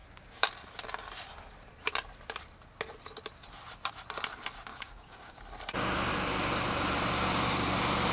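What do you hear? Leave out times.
Scattered light clicks and knocks.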